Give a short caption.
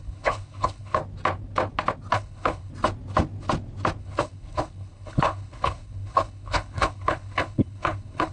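Chef's knife slicing tomatoes on a wooden cutting board.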